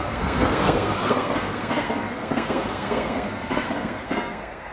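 Limited express train passing through the station without stopping, its wheels clattering over the rails. The rush swells within the first second and fades toward the end.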